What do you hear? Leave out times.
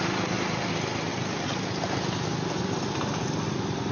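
Engine noise of passing motor vehicles.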